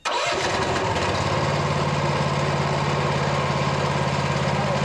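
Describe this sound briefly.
Portable band sawmill running on its engine, its band blade sawing lengthwise through a log.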